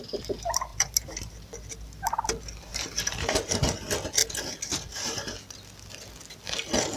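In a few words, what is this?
turkey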